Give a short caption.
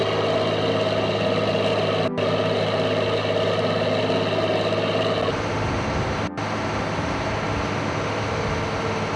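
Boat engine running steadily under way, a constant hum made of several held tones.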